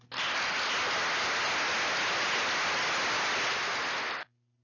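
A steady burst of hiss-like noise, like rain or static, lasting about four seconds and starting and stopping abruptly, over a faint low hum.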